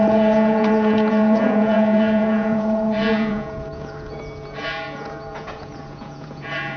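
Buddhist monks chanting in long, held low notes. One loud held tone stops suddenly about three and a half seconds in while a lower drone carries on, with short breathy sounds in between.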